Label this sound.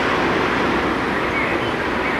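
bird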